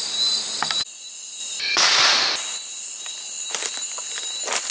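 Insects chirring steadily in the forest until about a second in. Then a single loud gunshot about two seconds in, fading out over about half a second, followed by a few faint clicks and rustles.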